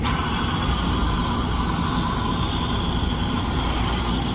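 Spray nozzle on a Lefree expandable garden hose spraying water: a steady hiss that starts a moment in and cuts off suddenly near the end.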